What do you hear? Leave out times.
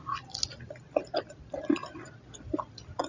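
Close-miked chewing of a spicy sauce-coated sausage, with many short wet smacks and clicks.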